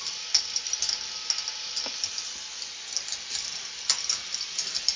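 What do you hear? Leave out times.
K'nex ball machine running: balls clicking and clattering through plastic track and lifts. It opens with a run of sharp separate clicks.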